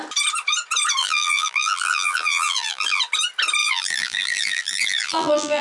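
A woman's speech turned into a high, squeaky chipmunk-like voice by a pitch-up effect, with no low tones, from about half a second in to about five seconds in; her normal voice returns near the end.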